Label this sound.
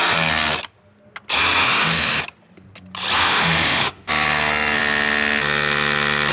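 power tool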